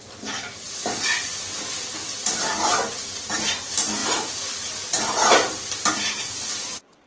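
Chow mein noodles sizzling in a hot wok on a gas burner while a metal spatula stirs and scrapes through them, a stroke about every half second to second. The sound cuts off suddenly about six and a half seconds in.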